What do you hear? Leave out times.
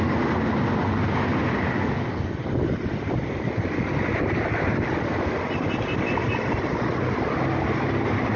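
Steady city road traffic noise, the mixed rumble of cars going by on a nearby street.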